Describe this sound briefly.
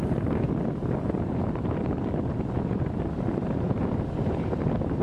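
Motorbike ride with wind rushing over the microphone and the engine running.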